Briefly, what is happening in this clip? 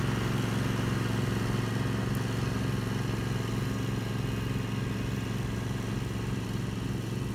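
Engine of a Spider remote-controlled slope mower running steadily at an even pitch as it mows a grass bank.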